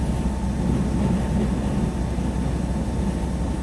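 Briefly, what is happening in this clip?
Strong blizzard wind blowing and buffeting, heard with low vehicle rumble from inside the cabin. The sound cuts between clips.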